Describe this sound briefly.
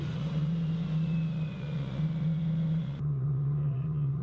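Turbocharged Toyota 1.5JZ straight-six of a drift car on a hub dyno: idling.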